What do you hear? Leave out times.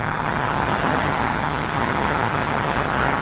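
British Airways Boeing 777-300's twin turbofan engines on final approach with landing gear down.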